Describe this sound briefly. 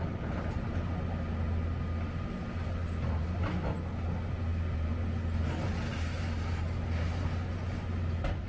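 Heavy excavator's diesel engine running steadily under load, with irregular crunching and clattering of concrete and debris as a building is demolished.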